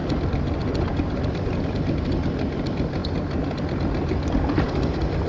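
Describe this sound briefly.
Small outboard motor running steadily, an even low hum.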